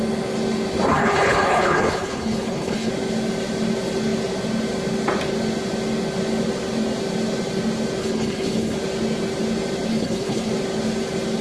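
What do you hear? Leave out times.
Daewoo Puma 12L-B CNC lathe running idle with a steady machine hum.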